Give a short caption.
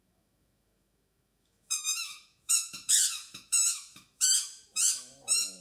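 Sharp high squeaks from a tennis-ball squeaker chewed by a black puppy: two early on.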